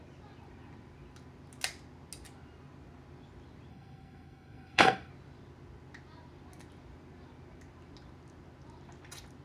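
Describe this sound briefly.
Cooked crab shells cracking and snapping as they are broken open by hand and mouth for eating, a handful of sharp cracks spread out.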